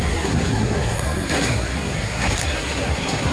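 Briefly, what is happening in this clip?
Low, steady rumble of road vehicles as a van drives over a level crossing.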